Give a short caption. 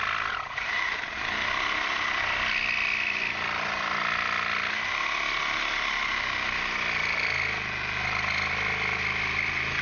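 Corded reciprocating saw (Sawzall) running and cutting, its blade sawing through the glued joint and nails between the particle-board floor and the rim joist.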